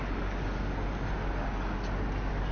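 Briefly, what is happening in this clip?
Steady low rumble of motor vehicles.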